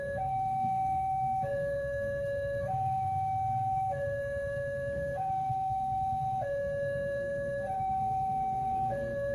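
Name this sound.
crossing alarm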